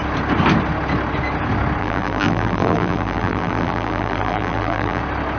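A large vehicle engine, truck-like, running steadily, with a few short knocks or clicks over it.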